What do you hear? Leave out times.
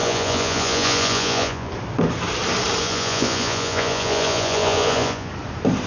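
Sanding block rubbed back and forth by hand over a polyurethane-coated wooden tabletop, scuffing it between coats to flatten raised bits.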